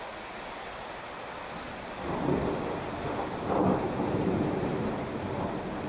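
Heavy rain falling steadily on a street, with a rumble of thunder that swells about two seconds in, peaks near the middle and slowly fades.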